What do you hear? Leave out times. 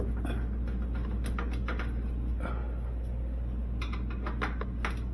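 Steady low hum of the running Sub-Zero refrigerator's machinery, with scattered light clicks and taps of metal parts and screws being handled.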